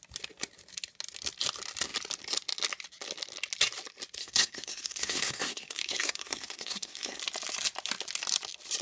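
Trading-card pack wrapper being torn open and crinkled in the hands: a dense run of crackling that stops about a second before the end.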